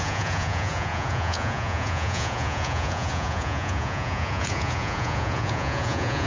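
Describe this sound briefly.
Gloved hands digging through wood-chip mulch and soil, with scattered crackles and rustles of chips and roots over a steady low background rumble.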